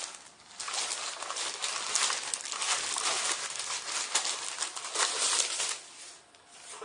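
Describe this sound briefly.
A keyboard's thin plastic protective sleeve crinkling and rustling in bouts as the keyboard is handled out of it, with small clicks and taps throughout.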